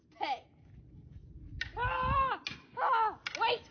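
Girls shouting and crying out in a play fight with sticks, one long held yell about halfway through, with a few sharp clacks of wooden sticks striking.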